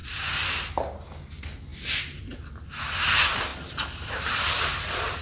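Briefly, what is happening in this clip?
A large sheet of upholstery vinyl is flung onto an MDF table top and spread flat by hand, rustling and sliding in several swells.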